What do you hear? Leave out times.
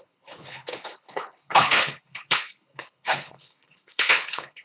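Plastic wrapping crackling and tearing as a sealed hockey-card tin is unwrapped and opened by hand, in a run of irregular short crackles.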